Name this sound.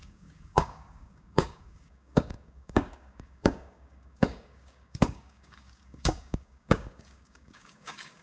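log pounding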